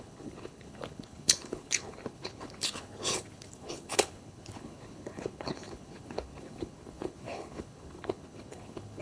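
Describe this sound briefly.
Close-miked chewing and biting of roast chicken with crisp skin: wet mouth clicks and crunches at an uneven pace.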